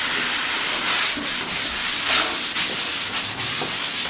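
A cloth rag wiping chalk off a chalkboard: a steady rubbing hiss that swells slightly with each stroke.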